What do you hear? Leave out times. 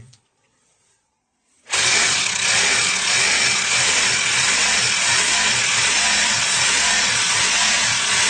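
Hilti TE 2-S rotary hammer drilling into a wall, in two runs.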